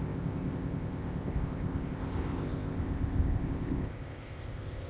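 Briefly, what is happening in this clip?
Bus engine running with road noise, heard from inside the cabin.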